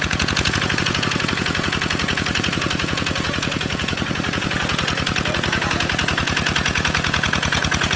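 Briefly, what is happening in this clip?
Kubota single-cylinder diesel engine of a two-wheel walking tractor running steadily with a fast, even chugging as the tractor works through paddy mud on steel cage wheels.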